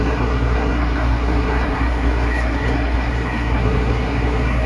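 Engine of a railway breakdown crane running steadily, a low even hum with a thin high whine above it.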